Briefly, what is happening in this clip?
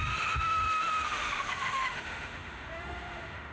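RC mini racing catamaran's motor whining at speed.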